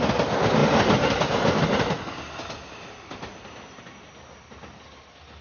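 An electric passenger train passing close by at speed: a loud rush of wheels on the rails for about two seconds, then fading away as it recedes.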